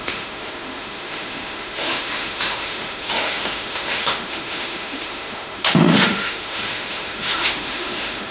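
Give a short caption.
Footsteps and small knocks of someone moving about on a concrete floor.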